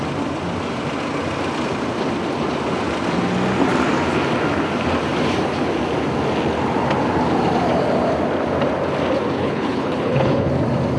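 Steady wind rushing over the microphone, with a faint tone sliding down in pitch from about six and a half seconds in.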